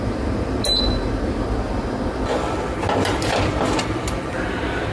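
A short beep from the Gourmia air fryer oven's control panel as a button is pressed. About two seconds later comes a clatter of several quick metal knocks as the oven door is opened and the metal pan on the wire rack is handled.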